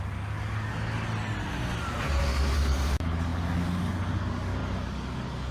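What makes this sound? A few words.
dump truck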